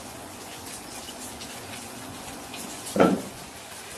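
Rain falling and dripping steadily, with a short dull knock about three seconds in and a fainter one near the end.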